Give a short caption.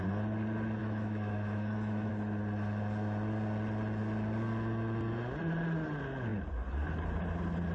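Racing kart engine heard on board, idling steadily.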